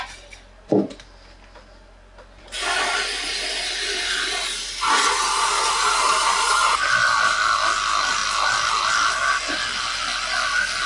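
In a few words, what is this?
spray can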